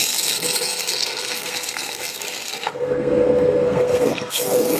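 Stick welding arc frying and crackling. About three seconds in the hiss drops to a duller, lower sound with a steady hum, and the sharp crackle comes back near the end.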